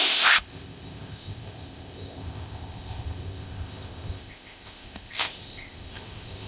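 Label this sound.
orbital sander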